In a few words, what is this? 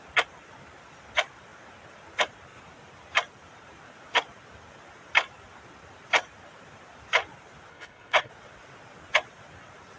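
clock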